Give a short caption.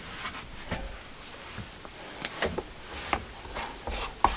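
Household objects being handled and shifted: irregular clicks, light knocks and rustling of plastic bins, cardboard boxes and bags being moved around.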